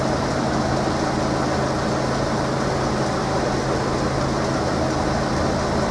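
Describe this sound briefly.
Vehicle engines idling steadily: a constant low hum over a soft wash of traffic noise.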